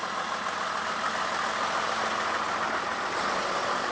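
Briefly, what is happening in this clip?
Diesel engines of vintage double-decker buses. First a bus engine runs and pulls away with its note stepping up and down.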